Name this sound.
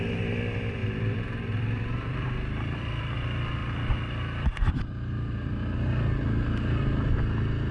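ATV engine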